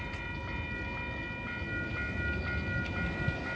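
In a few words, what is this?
crossing bell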